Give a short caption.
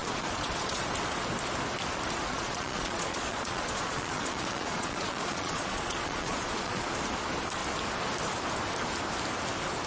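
Gentle rain falling steadily: an even hiss of rain with scattered sharp ticks of single drops striking a surface.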